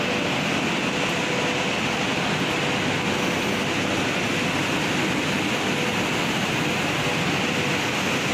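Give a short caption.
Steady loud whooshing hiss of electric locomotive cooling blowers running, with a faint steady hum underneath.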